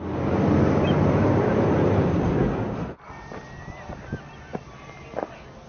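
A loud, even rushing noise that cuts off suddenly about three seconds in. It is followed by quieter street ambience with scattered footsteps and a few brief high chirps.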